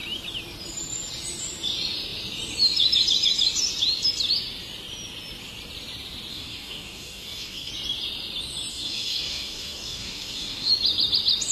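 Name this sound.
birds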